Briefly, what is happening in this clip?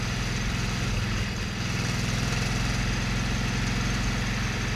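Motorcycle engine running steadily while the bike is ridden along a road, with wind and road noise over it.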